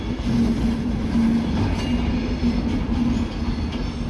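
Avanti West Coast Class 390 Pendolino electric train running away over the station pointwork: a steady low rumble with a recurring hum, and a brief faint high wheel squeal about two seconds in.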